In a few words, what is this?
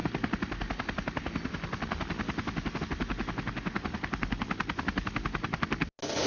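helicopter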